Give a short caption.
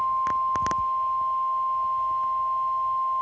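NOAA Weather Radio warning alarm tone, a single steady high beep at about 1050 Hz, from the speaker of a Midland S.A.M.E. weather alert radio; the tone signals that a warning, here a severe thunderstorm warning, is about to be read.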